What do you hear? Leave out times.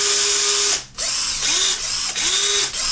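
Cordless drill/driver motor run in several trigger pulls, each spinning up with a rising whine and winding down.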